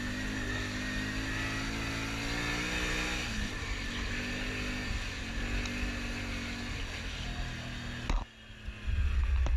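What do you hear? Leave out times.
Quad bike (ATV) engine running as it rides, its pitch rising and falling with the throttle, with wind buffeting the microphone.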